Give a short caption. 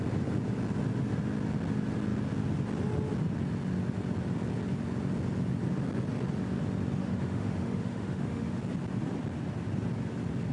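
Motorcycle engine idling with a steady pulse.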